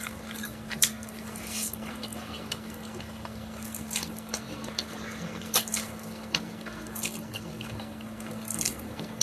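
Close-miked wet eating sounds of Maggi instant noodles being slurped and chewed: many sharp, wet mouth clicks and smacks, over a steady low hum.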